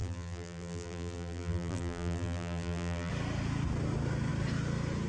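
A steady low engine rumble, like a motor vehicle running, with a few faint light clicks.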